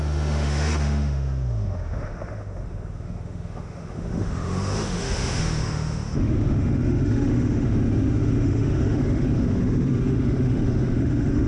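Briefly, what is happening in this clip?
Off-road motorcycles on a gravel track: one approaches and passes.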